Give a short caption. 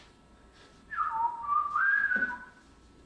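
Soft scrubbing strokes of a sponge rubbing dye onto leather.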